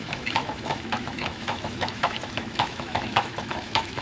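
Hooves of a pair of harnessed carriage horses clip-clopping on the road, an uneven run of sharp clicks several a second.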